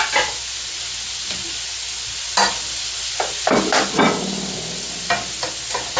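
Wooden spatula knocking and scraping against a wok while stirring and breaking up scrambled eggs, in irregular strokes with the loudest cluster about four seconds in. Under it, the steady sizzle of shrimp frying in a pot of oil.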